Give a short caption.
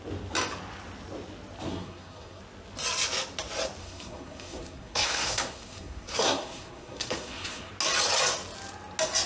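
A spatula scraping and clinking against a steel kadai while stirring a thick coconut, mawa and sugar-syrup mixture for kopra pak, in irregular strokes.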